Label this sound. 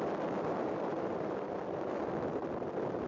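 wind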